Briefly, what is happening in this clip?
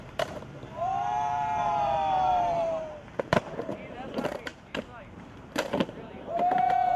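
Skateboard tricks on banks and ledges: sharp pops, landings and wheel clacks.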